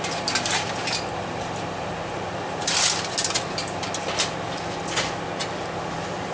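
Gravy being poured and scraped out of a plastic container with a whisk over steak in aluminium foil: scattered short clicks and scrapes, loudest about two and a half seconds in and again near the end, over a steady low hum.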